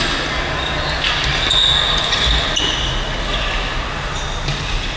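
A badminton rally: a few sharp hits of rackets on the shuttlecock, with sports shoes squeaking briefly on the court floor in the middle.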